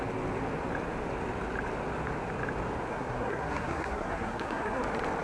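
Steady wind and rolling noise from a moving bicycle, picked up by a chest-mounted action camera, with a few light clicks and rattles about two-thirds through as the bike rolls over brick paving.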